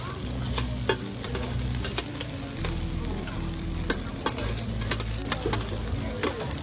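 Cubes of rice flour cake sizzling in oil on a flat griddle, with a metal spatula and ladle scraping and clinking against the griddle as they are tossed. Sharp clicks come every fraction of a second over the steady sizzle, with a low hum underneath.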